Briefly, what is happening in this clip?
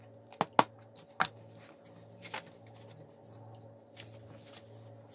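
A metal spoon clinking against a glass bowl of yogurt a few times, in sharp clicks.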